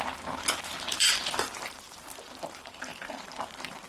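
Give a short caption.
Metal ladle stirring chopped vegetables in a stainless steel saucepan of steaming water, with scattered clinks and scrapes against the pot.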